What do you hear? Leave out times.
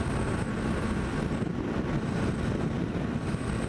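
Wind rushing over the microphone of a Honda Hornet 600 motorcycle at steady highway cruising speed, with the inline-four engine's steady drone underneath.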